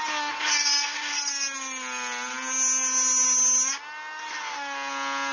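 Cordless rotary tool running with a steady high whine while its cutting bit grinds through the metal rod holding a statue's cape, throwing sparks. The grinding turns harsh and hissing twice, about a second in and again from about three to four seconds in, where the whine sags a little under the load.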